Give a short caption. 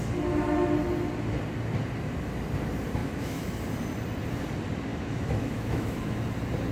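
KRL commuter electric trains at a station platform.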